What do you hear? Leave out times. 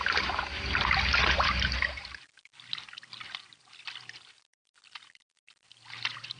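Water sloshing and splashing in a black plastic gold pan as it is swirled and dipped in a river to wash the sand and gravel.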